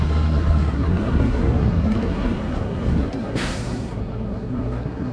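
A vehicle engine idling with a low, steady rumble that slowly fades, and a short sharp hiss, like an air brake releasing, about three and a half seconds in.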